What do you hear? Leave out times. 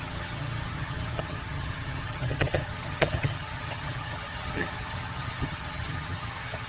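Steady low hum of background noise.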